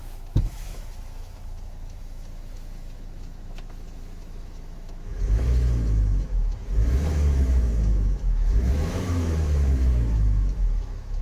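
Mercedes-Benz Vito 111 diesel engine idling steadily, with a single click about half a second in, then revved three times from about halfway, the pitch rising and falling each time.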